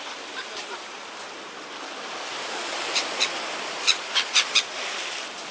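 Baltic Sea surf washing steadily on the shore, with a quick run of six short, sharp seagull calls between about two and a half and four and a half seconds in.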